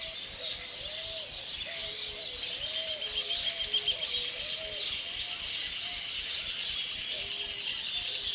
LM Coronel Segui, Provincia de Buenos Aires, Argentina - Very early in the morning, only sounds, no traffic much less humans
October 12th beautiful morning, dawn and birds. Mud birds. Lambs. No traffic. Only Sounds
12 October 2021